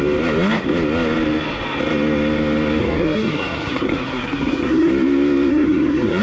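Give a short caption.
KTM EXC enduro motorcycle engine revving hard and easing off over and over as the bike is ridden along a dirt track, its pitch climbing and dropping back through gear changes and throttle work.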